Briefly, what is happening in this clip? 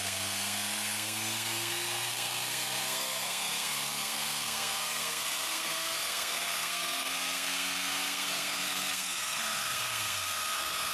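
Turbocharged 2.2 L Ecotec four-cylinder of a Pontiac Sunfire GT running on a chassis dyno. The revs rise and fall a few times.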